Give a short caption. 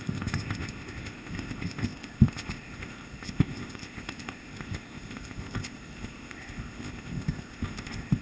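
Mountain bike rolling down a dirt forest trail: a steady low rumble of the tyres on the ground, with scattered sharp knocks and rattles as the bike goes over bumps.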